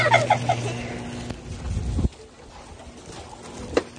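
Phone handling noise: jacket fabric rubbing against the microphone, stopping abruptly a little over two seconds in, after a brief burst of rapid vocal sound at the start. A single sharp click near the end, as a house door is opened.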